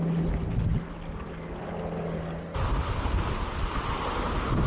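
River water rushing and wind buffeting the microphone. A steady low hum runs through the first part and stops abruptly a little under three seconds in, where the water rush becomes louder and hissier.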